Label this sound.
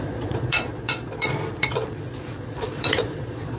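spoon stirring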